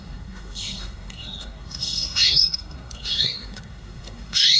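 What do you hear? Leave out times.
Female canary calling.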